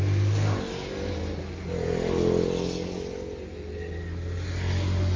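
A motor vehicle's engine running steadily, its note swelling louder and shifting in pitch around the middle, as when it revs or passes close.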